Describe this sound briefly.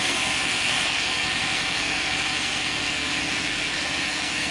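Band sawmill running steadily.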